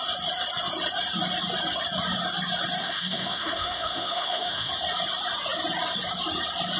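A chorus of many cicadas calling together: one loud, high-pitched, unbroken buzz that holds steady.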